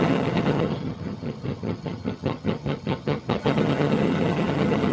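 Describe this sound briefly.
Ron Reil style propane forge burner, fed at about 3 PSI, lit after a few clicks.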